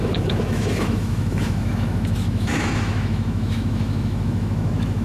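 Steady low hum of a quiet workshop, with a few light handling clicks and one short breath-like rush about three seconds in.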